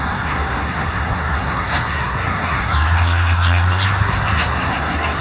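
Steady outdoor background noise with a low rumble that swells about two and a half seconds in. A few short, falling bird chirps sound in the middle.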